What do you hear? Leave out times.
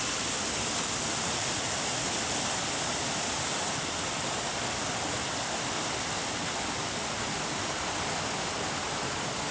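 River water rushing over and between boulders in rapids: a steady, even rush of whitewater with no breaks.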